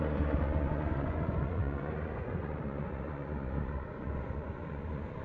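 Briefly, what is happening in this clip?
Sikorsky S-92 coastguard helicopter flying away: steady rotor and turbine noise fading gradually, its pitch sliding slowly down as it goes.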